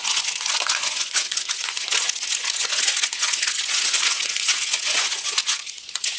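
Plastic packaging crinkling in the hands as a wrapped bundle of small bags of diamond-painting drills is handled and unwrapped, easing off briefly near the end.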